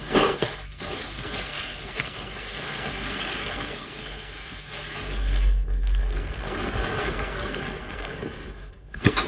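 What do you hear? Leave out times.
A soap-soaked grout sponge squeezed and kneaded by hand in thick dish-soap foam: continuous wet squelching and crackling of suds.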